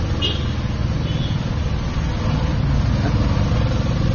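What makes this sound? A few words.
vehicle engine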